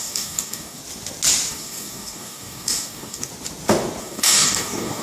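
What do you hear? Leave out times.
Dry timber fires burning after a petrol start, crackling with sharp, irregular pops and snaps, about eight of them.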